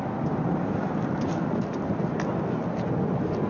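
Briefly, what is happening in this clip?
Jet engine noise from a Boeing 737-800's CFM56 engines as it rolls out along the runway after landing.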